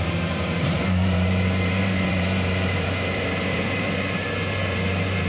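Kubota rice combine harvester's diesel engine running hard under load as its tracks churn through deep, waterlogged paddy mud. The machine is bogging down, sinking deeper. About a second in, after a brief click, the engine note swells louder and holds there.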